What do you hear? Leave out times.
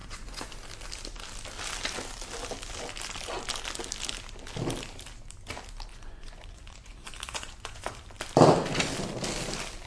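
Large clear plastic bags crinkling and rustling as they are handled and lifted out of a cardboard box, the bags holding the plastic parts of a model kit.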